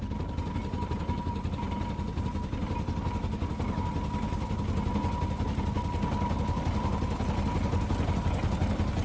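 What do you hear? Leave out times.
Ivel tractor's twin-cylinder petrol engine running under load with a rapid, popping exhaust beat as it pulls a binder through standing oats.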